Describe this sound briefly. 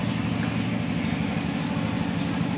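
An engine running steadily nearby: an even low hum that does not change, with a few faint ticks over it.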